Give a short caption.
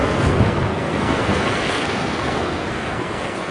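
Sea surf washing against a rocky shore, a steady rushing that swells a little a couple of times, with wind buffeting the microphone.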